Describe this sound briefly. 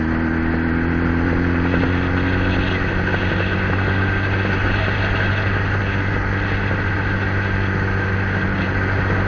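Motorcycle engine running under way, with wind noise; the engine note drops and picks up again several times as the throttle is eased and reopened or gears are changed.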